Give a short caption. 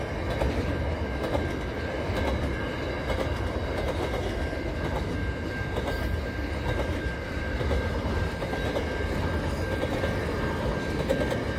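Pacific National container freight train passing: a steady rumble and clatter of wagons and wheels on the rails, with a steady high tone over it.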